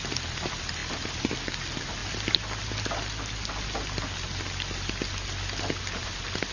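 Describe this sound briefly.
Steady rain falling.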